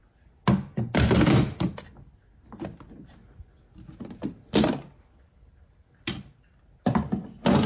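Hard plastic ingredient containers of a Rotimatic Plus roti maker clunking and clattering as they are lifted out of and set back into their slots in the machine. There are several bursts of knocks, the loudest about one and a half seconds in and near the end.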